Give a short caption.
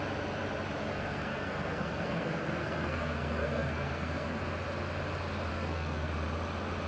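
Farm tractor's diesel engine running under heavy load, held steady as it drags a weight-transfer sled through mud.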